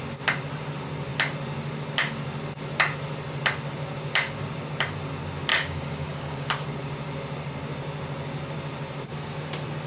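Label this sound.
kitchen utensils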